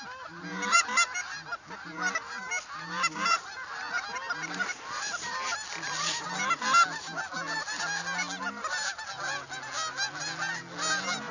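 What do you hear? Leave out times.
A large flock of Canada geese honking continuously as it circles overhead, many birds calling over one another.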